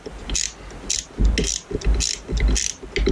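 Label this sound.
ratchet wrench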